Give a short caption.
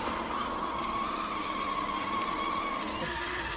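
Electric motors and geartrains of scale RC rock crawlers running, a steady whine that drifts slowly up and down in pitch with the throttle.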